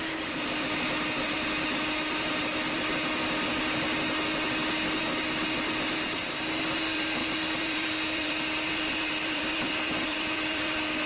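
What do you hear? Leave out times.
Electric hand mixer with a single beater whipping softened butter for maple butter.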